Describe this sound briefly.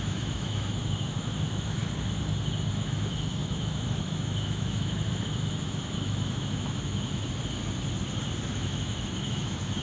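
Crickets chirping in a steady, rapid pulse, over a constant low rumble.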